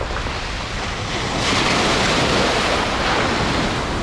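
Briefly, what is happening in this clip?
Ocean surf breaking and washing up a sandy beach, swelling and easing as each wave comes in, with wind rumbling on the microphone.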